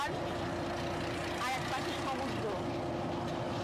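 A road vehicle running along a road: a steady low rumble with a constant hum, with people's voices in snatches over it.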